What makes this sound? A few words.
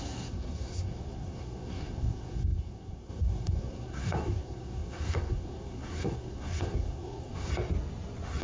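frying food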